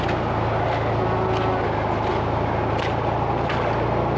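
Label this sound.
engine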